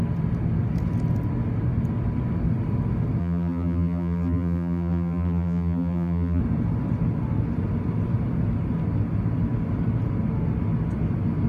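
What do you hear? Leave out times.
Airbus A380's Rolls-Royce Trent 900 jet engines heard from inside the passenger cabin: a steady low drone with a faint high steady tone over it.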